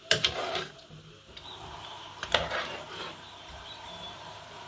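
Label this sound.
spoon and pot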